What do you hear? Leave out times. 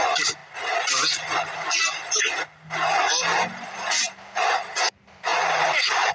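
Spirit box sweeping through radio stations.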